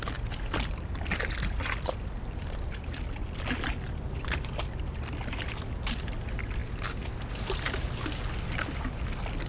lapping waves, clogs, gulls, crow, S-bahn, walking ...
Sonopoetic paths Berlin